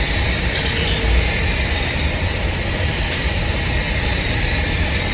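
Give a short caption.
Steady outdoor background: a continuous low rumble under a steady high buzz, with a few faint short chirps.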